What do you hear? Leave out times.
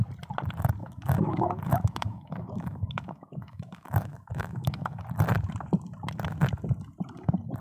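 Muffled underwater sound picked up by a submerged camera: water gurgling and sloshing with a steady low rumble, dotted with many small clicks and crackles.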